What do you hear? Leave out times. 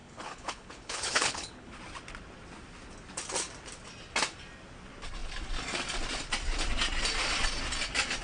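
Steel square tubes being handled on metal stand frames: scattered metal clanks and knocks.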